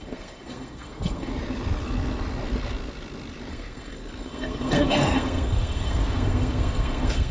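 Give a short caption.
Mountain bike rolling down a dirt singletrack: a steady rumble of tyres on dirt, bike rattle and wind on the microphone.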